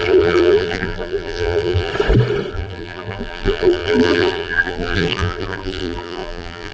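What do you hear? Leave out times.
Water sloshing and bubbling heard muffled from a camera held underwater, as swimmers move through the water beside it, with frequent irregular low thumps.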